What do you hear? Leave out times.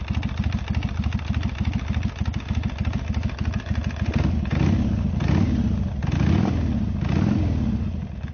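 Harley-Davidson 96-cubic-inch Twin Cam V-twin with a Samson Big Gun Shortcut exhaust, running at idle.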